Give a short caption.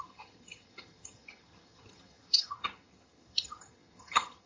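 Close-miked ASMR chewing of a soft chocolate dessert.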